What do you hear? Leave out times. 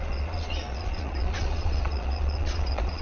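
A cricket chirping in a steady, even rhythm over a low rumble, with a few faint clicks and knocks.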